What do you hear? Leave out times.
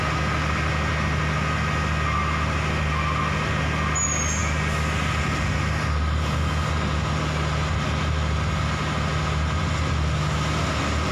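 Heavy diesel engines running steadily.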